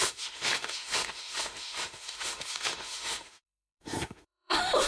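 Paper banknotes being flicked through by hand as they are counted: quick, papery riffling flicks, several a second, for about three and a half seconds, then stopping. Near the end a loud burst of laughter-like sound begins.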